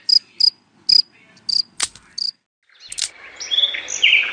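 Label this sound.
chirping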